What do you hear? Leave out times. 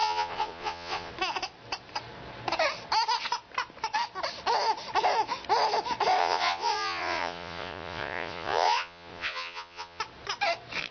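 A baby laughing hysterically: belly laughs in quick, repeated bursts with no let-up, broken by a few high, wavering squeals.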